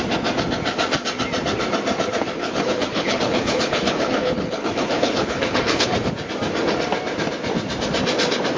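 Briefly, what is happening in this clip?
Steam train climbing a steep grade, heard from a carriage window: a steady running noise with wheels clattering over the rail joints.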